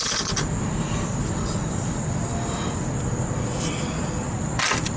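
Metal parts and tools handled inside an open axle differential housing: a brief clatter at the start, then a single sharp click shortly before the end, over a faint, steady, high-pitched tone.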